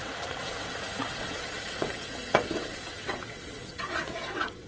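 Masala gravy sizzling in a hot pan just after water has been poured in, the hiss slowly dying down, with a spoon knocking against the pan several times as it is stirred, the sharpest knock about two and a half seconds in. The sizzle drops away almost a second before the end.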